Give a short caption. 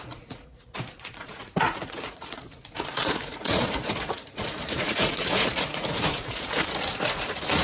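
Clear plastic bags of styrene model-kit sprues crinkling as they are handled, with the hard plastic parts clicking and knocking against each other and the bench several times.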